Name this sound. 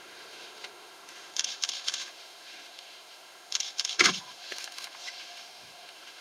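rattle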